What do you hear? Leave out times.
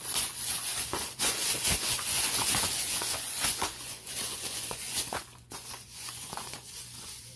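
Thin plastic shopping bag rustling and crinkling as items are pulled out and handled, with scattered clicks and knocks.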